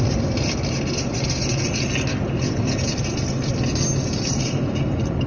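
A car driving along a highway: steady road and engine noise with a low hum underneath.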